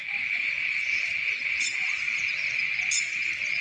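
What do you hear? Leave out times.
Loud, steady insect chorus: a dense high-pitched trill that never lets up.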